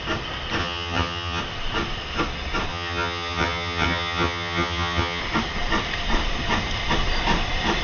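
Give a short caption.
Kitson-built steam locomotive with its train running, steam hissing over a run of regular clicks.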